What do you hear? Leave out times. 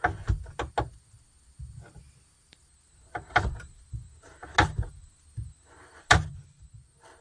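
Chef's knife chopping frozen portobello mushrooms on a plastic cutting board.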